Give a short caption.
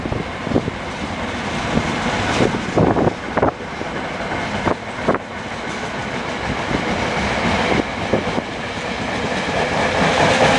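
NJ Transit passenger train passing at close range, its coaches clicking over the rail joints.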